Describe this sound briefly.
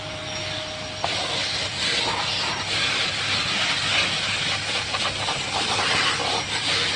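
Vacuum cleaner running.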